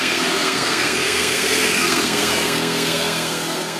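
A motor vehicle's engine running steadily, growing a little louder around the middle and easing off near the end.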